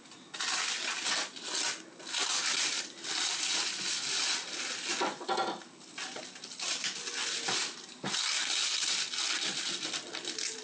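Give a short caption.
Clear plastic film crinkling and rustling in irregular bursts as it is pulled off and bunched around an acrylic display case.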